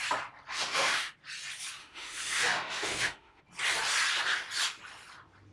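Cardboard carton scraping and rubbing against the plastic sheet around a washing machine as it is lifted off, in several irregular bursts with plastic rustling.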